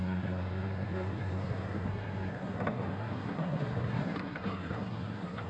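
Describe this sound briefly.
Hydraulic excavator's diesel engine running steadily under load. Scattered cracks and clatters of concrete chunks come through as its pulverizer jaws crush and drop rubble.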